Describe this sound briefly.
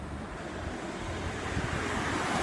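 A car passing along the street close by.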